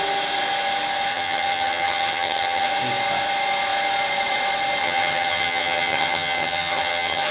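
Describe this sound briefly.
A metal lathe running and turning a white plastic wheel blank, the tool peeling off long shavings. The machine noise holds steady.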